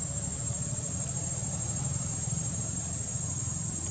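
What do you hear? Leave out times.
Steady high-pitched drone of insects such as cicadas or crickets, holding one unbroken tone, over a steady low rumble.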